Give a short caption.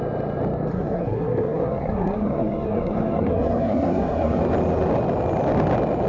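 Motorcycle engine running steadily while riding, with wind rushing over the microphone.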